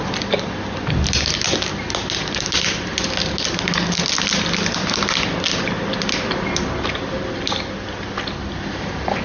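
Silver foil wrapper of a snack bar crinkling as it is handled, in a dense run of sharp crackles for a few seconds starting about half a second in, thinning out to a few clicks later, with chewing.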